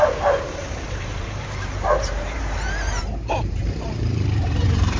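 Several short, pitch-bending squeals and yips from rhesus macaques squabbling over chickpeas, with a low traffic hum building near the end.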